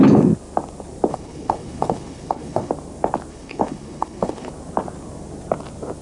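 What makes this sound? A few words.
footsteps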